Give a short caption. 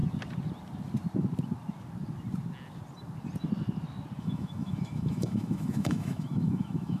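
A kicker's foot striking an American football off a tee.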